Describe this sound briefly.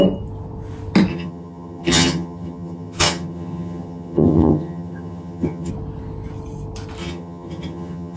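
Glass clinking and knocking as lemon juice is measured with a plastic spoon into a glass jar: about six sharp knocks and clinks, one with a short ring, from the bottle, spoon and jar touching each other and the table. A faint steady hum runs underneath.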